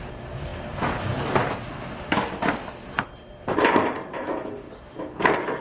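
Long cardboard boxes of heavy-duty steel shelving dragged and slid off a store shelf: a run of irregular scraping rubs and knocks, loudest about four and five and a half seconds in.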